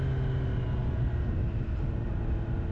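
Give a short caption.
Kawasaki ZX-10R's inline-four through an Austin Racing aftermarket exhaust, heard from on the bike as it accelerates and cruises.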